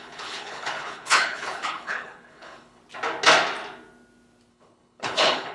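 Bauer portable bandsaw being set down onto a welded steel angle-iron and rebar stand: a run of clunks and scrapes as the saw is handled and seated, the loudest about three and a half seconds in and one more near the end.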